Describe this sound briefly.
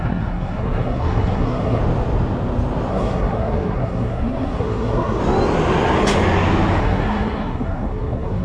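A city articulated bus driving past close alongside on a busy road, over steady traffic noise.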